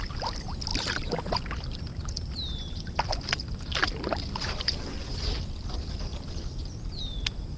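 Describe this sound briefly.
Kayak paddle strokes: the blades dipping in and water splashing and dripping off them at an irregular pace.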